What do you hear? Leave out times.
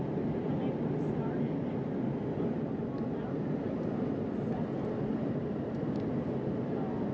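Steady jet airliner cabin noise, the engines and rushing airflow heard from a window seat during the descent.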